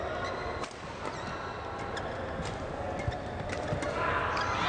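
Badminton doubles rally: a string of sharp racket strikes on the shuttlecock, irregularly spaced, over steady arena crowd noise. The crowd swells near the end as a hard shot is saved.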